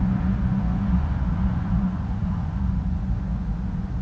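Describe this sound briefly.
A steady low hum.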